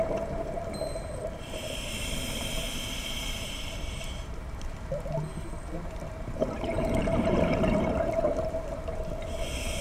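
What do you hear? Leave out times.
A scuba diver breathing underwater through a regulator.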